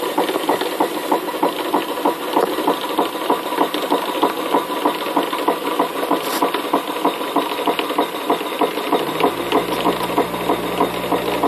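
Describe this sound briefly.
A 1/12-scale Ransome & May horizontal mill engine running at a slow, even pace: a steady, regular exhaust beat with light mechanical clatter from its valve gear and crosshead.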